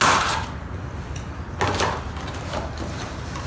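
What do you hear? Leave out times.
Cardboard packaging rubbing and shifting as a boxed RC buggy is handled and cut free with scissors, with a few sharp snaps or clicks.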